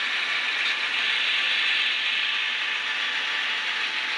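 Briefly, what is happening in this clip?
Model Union Pacific diesel locomotives running past, their motors and gear drives whirring steadily and slowly fading as the train moves on.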